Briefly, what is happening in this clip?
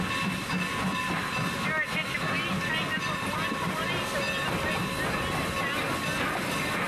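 Norfolk and Western steam locomotive and its passenger coaches rolling slowly past close by, a steady mass of engine and wheel noise.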